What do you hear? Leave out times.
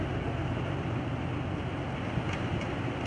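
Diesel engine of a large purse-seine fishing vessel under way, a steady low drone that grows slightly louder as the ship passes close by.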